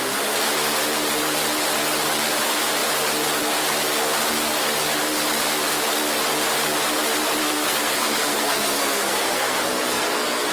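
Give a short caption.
MWfly aircraft engine running at a steady speed on a test bench, its first run after assembly.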